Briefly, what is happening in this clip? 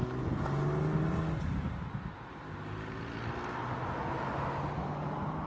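Stock exhaust of a 2006 Porsche 911 Carrera (997.1) and its 3.6-litre flat-six pulling away from a stop, driven gently rather than floored.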